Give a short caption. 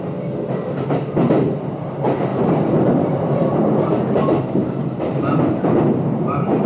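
Kintetsu 1026 series electric train's Hitachi GTO-VVVF inverter and traction motors whining as the train accelerates, several tones rising together in pitch.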